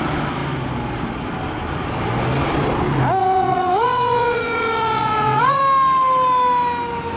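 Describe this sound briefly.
Fire truck sirens and truck noise. First a loud broad rumble of the truck.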